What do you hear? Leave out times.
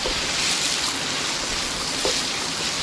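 Sweet and sour sauce of tomato sauce, garlic, onion, ginger and carrot cooking in a pan over a wood fire: a steady sizzling hiss with a few faint crackles.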